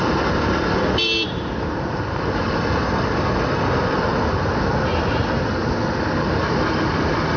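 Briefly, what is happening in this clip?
Motorcycle engine running with road noise while riding in city traffic.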